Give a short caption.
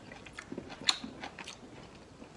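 Oysters being slurped from the shell and chewed, with wet mouth sounds and many small clicks.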